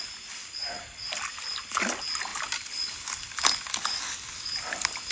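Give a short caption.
Stream water splashing and sloshing in a string of short bursts as a landing net is scooped through it and lifted out dripping.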